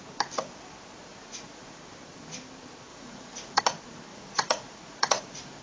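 Sharp mechanical clicks in close pairs, four times, over faint single ticks about once a second.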